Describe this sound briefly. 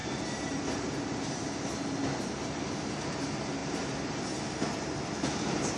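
Steady road and engine noise inside the cab of a moving semi-truck, with tyre rumble and cab rattle.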